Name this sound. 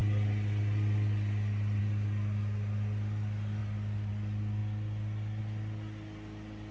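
van engine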